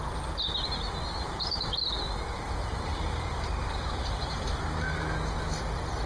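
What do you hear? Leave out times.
Small birds chirping and singing in short, scattered phrases, over a steady low background rumble.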